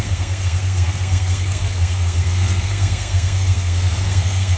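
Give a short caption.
1967 Plymouth Belvedere GTX's 440 Super Commando big-block V8 idling steadily, with no revving.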